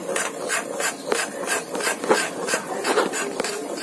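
Spatula scraping rhythmically across a kadhai, about three strokes a second, stirring semolina and gram flour as they roast in ghee to a light golden colour for sooji halwa.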